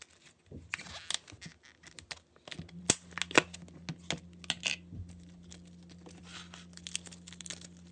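Slime being handled and stretched, giving irregular sticky clicks and crackles, loudest around the middle.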